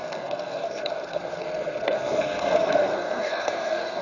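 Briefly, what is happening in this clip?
Underwater ambience picked up by a camera in a dive housing: a steady muffled rush of water noise, with a few faint clicks scattered through it.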